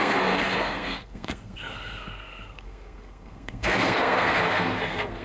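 Someone blowing up a rubber balloon: two long, forceful breaths blown into it, one at the start and one about four seconds in.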